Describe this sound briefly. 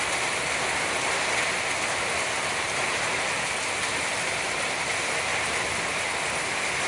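Heavy rain pouring steadily onto the trees and a wooden deck, a dense, even hiss.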